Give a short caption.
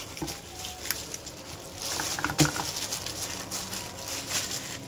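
Gloved hands pulling the flesh of a raw grey mullet away from its backbone to open the fish flat, making soft wet handling noises and light rustling, with a few sharp clicks.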